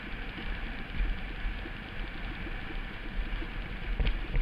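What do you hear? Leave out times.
Off-road motorcycle ridden on a dirt trail.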